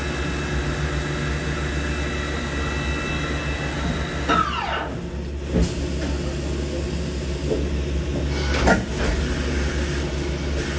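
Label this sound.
CNC machine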